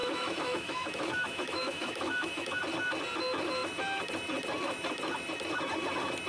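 Computerised engraving machine cutting lettering into a pocket watch's metal case: its motors whir in short runs that jump from pitch to pitch as the cutter traces each letter, over a steady high tone.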